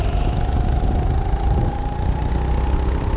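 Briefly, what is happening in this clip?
Indoor rental go-kart's engine heard from the driver's seat through a lap.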